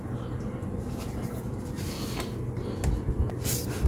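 Low room hum with scattered faint clicks and handling rustle, a brief hiss and a light knock near the end.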